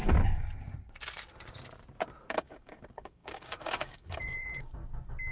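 A loud thud just after the start, then car keys jangling and clicking as they are handled in a pickup truck's cab. From a little past the middle, the truck's warning chime beeps steadily, about once a second.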